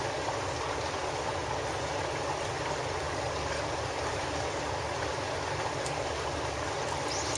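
Steady, even rushing noise with a few light clicks near the end.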